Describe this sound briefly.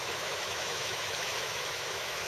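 Steady outdoor hiss of wind and water, even and unbroken, with no distinct events.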